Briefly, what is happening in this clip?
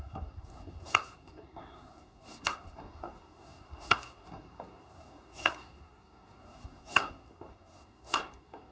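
Kitchen knife slicing carrots into rounds on a wooden cutting board: each cut ends in a sharp knock of the blade on the board.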